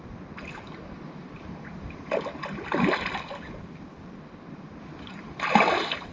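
A hooked Australian bass thrashing at the water's surface on a fishing line. There is a run of splashes about two and a half seconds in and a sharper splash about five and a half seconds in.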